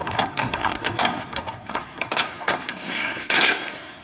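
Hand ratchet clicking with metal-on-metal clinks of tools working the bolts on a truck's wheel hub: irregular sharp clicks a few tenths of a second apart, then one louder metallic clank about three and a half seconds in.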